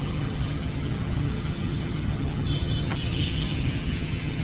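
Steady rumble of road traffic passing nearby, with a faint brief high tone about two and a half seconds in.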